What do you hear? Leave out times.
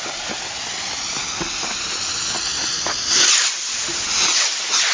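Trueno bang rockets (knalpijlen) firing.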